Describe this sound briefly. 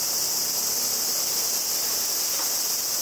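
Higurashi cicada (Tanna japonensis) calling.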